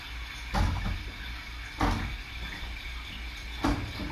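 Three short bumps spread over a few seconds, over a steady low hum.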